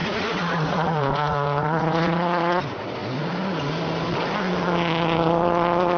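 Mitsubishi Lancer WRC05 rally car's turbocharged four-cylinder engine revving hard. The pitch climbs through a gear, drops sharply about two and a half seconds in, then climbs again as the car comes past.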